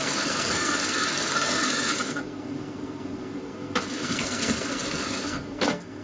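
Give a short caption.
Toyota industrial sewing machine stitching in two runs.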